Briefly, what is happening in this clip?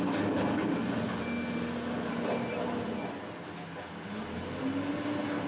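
Excavator's diesel engine running and rising and falling in pitch as the hydraulics work, with occasional metallic clanks.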